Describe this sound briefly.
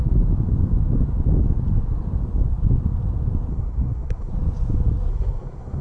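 Honey bees buzzing as a low, steady hum that swells and fades.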